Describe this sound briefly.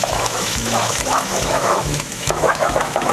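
Wooden spoon stirring thick green-corn angu in a heavy aluminium pot: repeated scrapes and wet slaps as the stiffening corn dough is worked against the pot. The angu is thickening and starting to set on the bottom but is not yet cooked.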